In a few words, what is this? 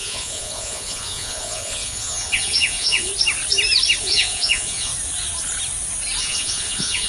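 bird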